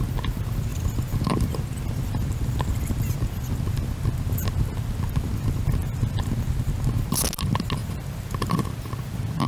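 A body-worn camera jostling on a hiker walking a paved trail: a steady low rumble of handling and footsteps, with a few sharp knocks, the loudest near the end.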